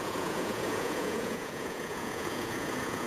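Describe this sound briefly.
Miniature live-steam locomotive running on a raised ground-level track, hauling a riding driver, with a steady rushing noise of steam exhaust and wheels on the rails.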